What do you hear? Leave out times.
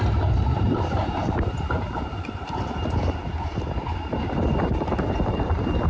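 Electric tram rolling through a curved track junction: wheels click over the rail joints and points, with a faint thin squeal from the wheels on the curve.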